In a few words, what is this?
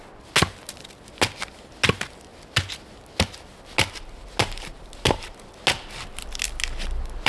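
hatchet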